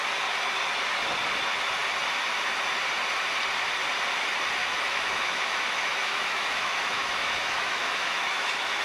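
Steady rush of airflow and engine noise heard inside a Boeing 737 cockpit on final approach, with landing flaps set.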